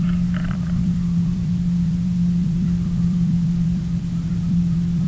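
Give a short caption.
A steady low hum throughout.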